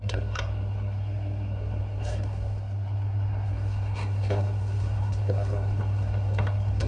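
A steady low hum with a few light clicks and knocks as the lid of an aluminium pressure cooker is unlocked and lifted off, then a wooden ladle scrapes and lifts the cooked rice inside the pot.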